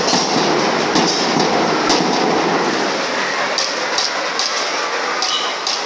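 School marching band's drums playing: a continuous rattle of snare drums with heavier strokes recurring roughly once a second.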